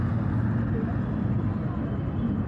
Ismailia, Qasr an Nile, Al-Qahira, Ägypten - Tahrir Square Traffic
recorded in the evening hours (circa 9.15pm). Zoom H4N with internal microphones. Traffic at the Square.
Qasr an Nile, Cairo, Egypt, 8 May 2012, 18:36